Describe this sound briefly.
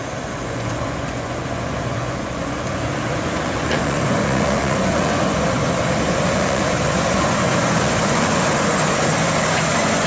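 Diesel engine of a Mitsubishi Fuso Super Great flatbed truck hauling a crawler excavator, running steadily as it drives slowly over a rough dirt road and grows louder as it comes up close.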